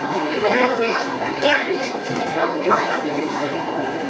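Crowd chatter: many voices talking over each other at once, steady throughout.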